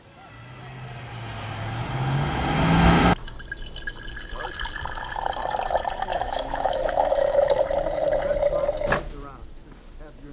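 A swell grows louder for about three seconds, a low tone climbing in pitch, and cuts off abruptly. Then water from a refrigerator door dispenser streams into a glass mason jar for about six seconds and stops sharply.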